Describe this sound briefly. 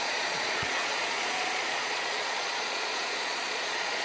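Handheld hair dryer blowing steadily at close range, with a high whistle that comes and goes as the airstream shifts.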